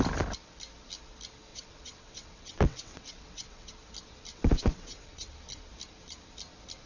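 Steady quick ticking, about three to four ticks a second, like a clock in a quiet room. It is broken by sharp thumps: one about two and a half seconds in and two in quick succession about four and a half seconds in. A louder sound cuts off about half a second in.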